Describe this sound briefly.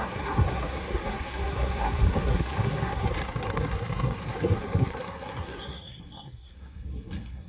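Steady machine hum with a low rumble and scattered knocks, with brief voices over it.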